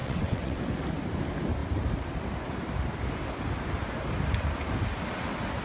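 Ocean surf breaking and washing up the shore in a steady wash of noise, with wind buffeting the phone's microphone in a gusty low rumble.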